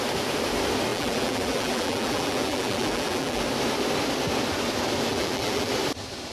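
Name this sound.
rushing noise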